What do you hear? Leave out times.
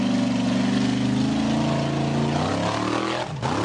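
Formula Offroad buggy's engine revving hard under full throttle.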